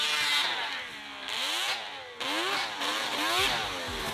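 Snowmobile engine revving in repeated bursts as the sled is ridden hard over snow, its pitch climbing and dropping several times.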